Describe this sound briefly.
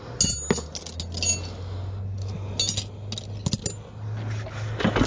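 Steel combination wrenches clinking and jangling against each other as they are picked through by hand.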